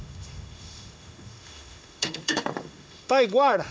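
A small fish splashing as it is pulled out of the lake on a pole line: a quick cluster of sharp splashes a little past halfway, over a low steady rumble.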